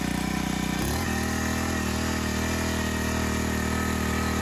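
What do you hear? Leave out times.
Small petrol engine of a Kubota TMS200 mini cultivator running steadily.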